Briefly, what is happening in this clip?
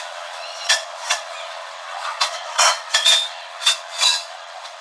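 Lengths of square steel tubing clanking and clinking as they are set down and shifted on a concrete floor: a long run of sharp metallic knocks, each ringing briefly.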